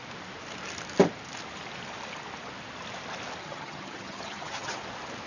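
A thrown stone plunks into the lake once, about half a second in, over a steady hiss of lapping lake water.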